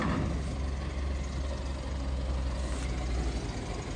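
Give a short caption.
Narrow-gauge steam locomotive 99 331 setting off with its train.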